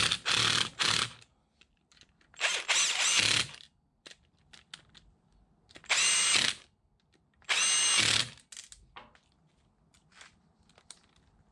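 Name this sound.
power drill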